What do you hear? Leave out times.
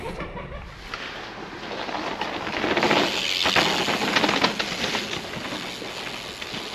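Mountain bike rolling over snow.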